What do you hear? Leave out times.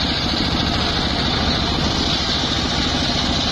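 Large sawmill circular saw bench running steadily, its blade ripping lengthwise through a mahogany plank with a high whine.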